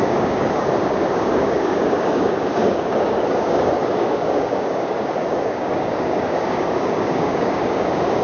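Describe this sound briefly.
Rough sea surf breaking and washing over shore rocks, a steady unbroken rush of water.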